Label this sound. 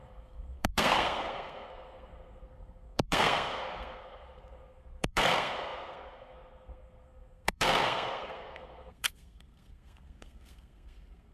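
pistol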